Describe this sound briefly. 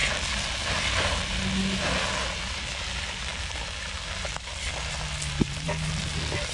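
Shrimp sizzling in a steel pan over an open wood fire, with many small crackles and pops throughout as they are stirred with a wooden spatula.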